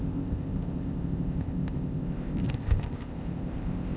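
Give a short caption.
Car driving slowly on a snow-packed street, heard from inside: a steady low rumble of engine and tyres.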